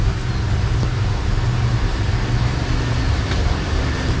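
A steady low rumble with a few faint, light clicks.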